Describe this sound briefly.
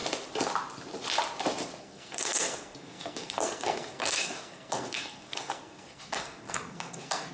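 Homemade slime being pressed, poked and kneaded by fingers, making irregular sticky pops and crackles.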